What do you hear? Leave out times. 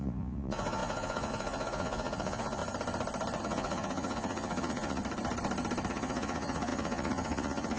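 Tractor-mounted crash-barrier post driver with its engine running steadily.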